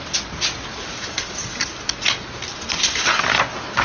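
A picture book's page being handled and turned: light paper rustling with scattered small clicks, the sharpest click a little over two seconds in.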